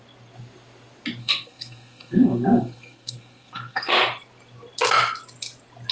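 Light scrapes and clicks of a plastic spoon stirring a thick mayonnaise-and-salsa dressing in a plastic bowl, then a few sharp clacks as a squeeze bottle of mayonnaise is handled and turned over to squeeze, the loudest about three and a half seconds in.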